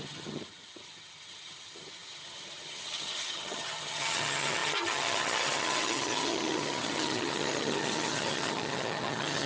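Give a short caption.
A freight train headed by three diesel-electric locomotives (EMD SD70M-2, GE C44-9W and GE ES44AC) approaches and passes, the locomotive engines growing louder.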